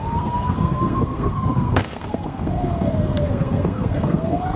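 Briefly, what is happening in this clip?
Two vehicle sirens sounding together.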